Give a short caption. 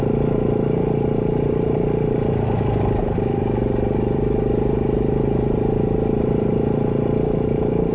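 Engine of the small vehicle carrying a homemade weed wiper, running steadily as it drives along a crop row.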